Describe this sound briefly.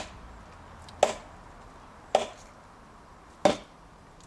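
Cold Steel Trail Hawk tomahawk chopping into a hard seasoned elm log.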